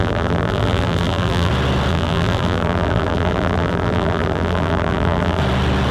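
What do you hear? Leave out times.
Oliver 1955 tractor engine running at low speed with a couple of knocks.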